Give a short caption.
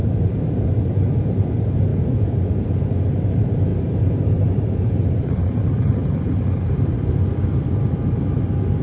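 Jet airliner cabin noise at a window seat over the wing in flight: a steady, loud, low rumble of the engines and the air rushing past the fuselage.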